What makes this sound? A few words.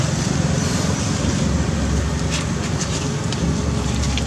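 ambient noise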